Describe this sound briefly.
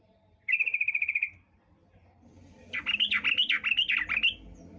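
Yellow-vented bulbul (trucukan), a female calling for a male: short chirps and a run of quick single notes.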